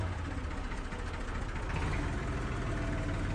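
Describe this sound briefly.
A two-stroke chainsaw runs with its pitch rising and falling.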